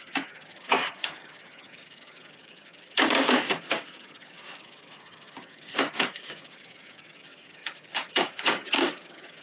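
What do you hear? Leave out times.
Eyeshadow palettes clacking against each other as they are flipped through and pulled out of a drawer: irregular light clicks and knocks.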